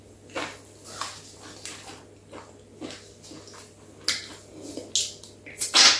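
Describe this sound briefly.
Close-miked eating with the hands: chewing and wet mouth clicks.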